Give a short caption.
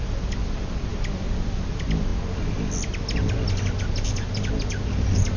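Hummingbirds giving faint, high, dry chip notes.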